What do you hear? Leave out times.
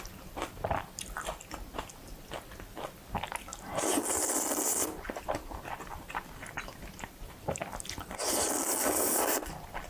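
Close-miked eating of kimchi bibim guksu.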